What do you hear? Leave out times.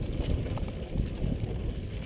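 Downhill mountain bike descending a dirt forest trail at speed: a steady low rush of wind on the helmet-mounted microphone and tyres over dirt, with rattles and clicks from the bike.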